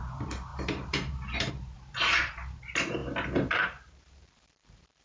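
Plastic K'nex rods and connectors clicking and knocking as they are handled and snapped together, about eight sharp clicks over four seconds, the last as the built piece is set down on the wooden table. A steady low hum underneath fades out about four seconds in.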